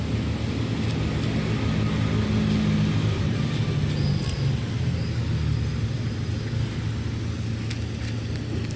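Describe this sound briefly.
A steady low motor rumble.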